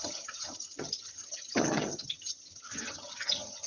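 Whole spices, dried red chillies and curry leaves sizzling and crackling in hot oil in a pan while a spatula stirs them: a baghar (tadka) being fried for kadhi.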